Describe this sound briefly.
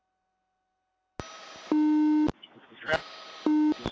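Police two-way radio channel: a faint steady tone.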